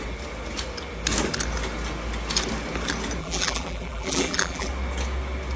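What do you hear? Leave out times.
Shoe outsole stitching machine sewing a rubber lug sole to a boot, with quick, irregular mechanical clacks of its stitching strokes.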